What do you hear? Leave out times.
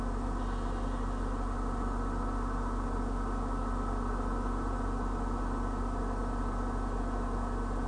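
A steady, unchanging low engine hum, picked up by a dashcam inside a vehicle.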